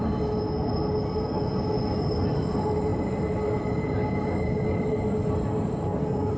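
Metro train running through a tunnel, heard from inside the car: a steady loud rumble of wheels on rail with several high, steady whining tones held over it.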